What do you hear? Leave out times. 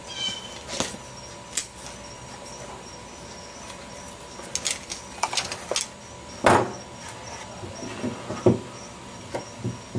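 Bonsai scissors snipping leaves off a green island ficus.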